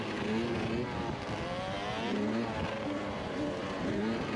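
Yamaha YZ125 two-stroke dirt bike engine revving up and dropping back several times, its pitch climbing and falling about every second or two as it is ridden.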